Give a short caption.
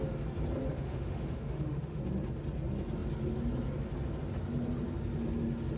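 GAZ-66 truck's engine running under load as it drives off-road, heard from inside the cab, with the engine note shifting a little in pitch.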